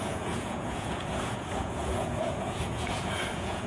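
Board duster being rubbed back and forth across a whiteboard, wiping off marker writing: a continuous scrubbing rub.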